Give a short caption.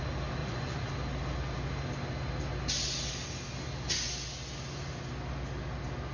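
Metra F40PH diesel-electric locomotive standing with its engine running, a steady deep drone with a rhythmic pulse.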